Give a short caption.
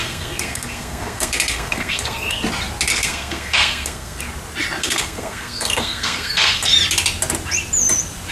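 A hand ratchet on the crankshaft bolt of a Toyota 2UZ-FE 4.7 L V8 clicks in short runs as the engine is turned over by hand after a timing-belt install, to check that the timing marks line up. Short high squeaks come between the runs of clicks.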